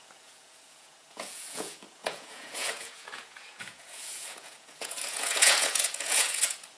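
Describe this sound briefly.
A cardboard subscription box being opened by hand, with clicks and scrapes of the lid and packaging.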